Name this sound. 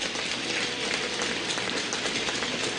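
crowd applause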